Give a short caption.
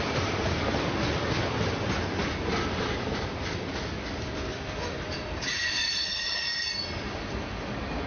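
Freight cars rolling past close by: a steady rumble with the clickety-clack of wheels over the rail joints.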